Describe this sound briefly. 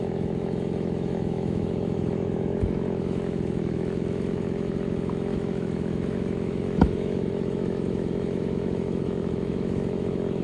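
Stihl MS 180 C-BE single-cylinder two-stroke chainsaw at full throttle cutting through a large log round, its pitch wavering under the load.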